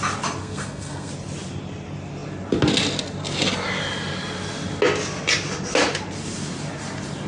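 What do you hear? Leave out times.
Scattered knocks and clinks of steel kitchen vessels being handled.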